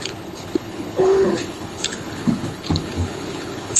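A Ragdoll cat gives one short mew about half a second in. Light taps and a sharp click near the end come around it.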